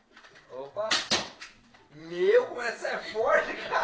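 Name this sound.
toy blaster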